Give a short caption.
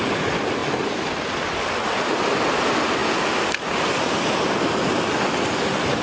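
Sea surf washing against a rocky shore: a steady rush of water that swells and eases slowly.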